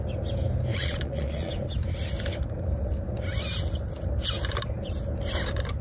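Micro-scale RC rock crawler with a stainless-can electric motor, its motor and gears whirring in a string of short spurts as it creeps up a rock face, tires scrabbling on the stone.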